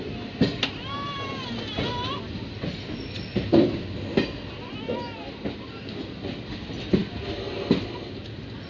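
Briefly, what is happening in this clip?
Passenger train coach rolling slowly out of a station.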